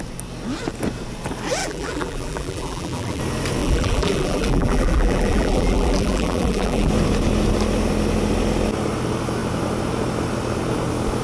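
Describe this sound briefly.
Outdoor air-conditioning condensing unit running with a steady hum, its refrigerant charge nearly gone through a leak.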